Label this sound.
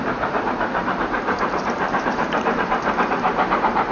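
steam locomotive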